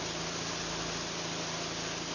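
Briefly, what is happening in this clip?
Homemade chainsaw mill driven by a 6.5 hp small engine, running at a steady pitch as its chain cuts lengthwise through a log.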